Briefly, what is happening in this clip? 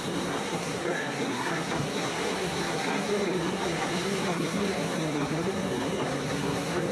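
Metre-gauge train in motion, heard from an open wagon hauled by a steam locomotive: a steady rumble and rattle of wheels on the track, with a few sharp clicks scattered through it.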